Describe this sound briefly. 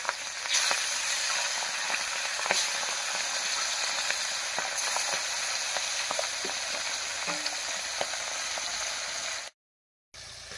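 Pabda fish frying in hot mustard oil in a karahi: a steady, loud sizzle with scattered sharper crackles.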